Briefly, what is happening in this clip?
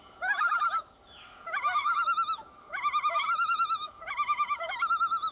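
Common loon tremolo calls.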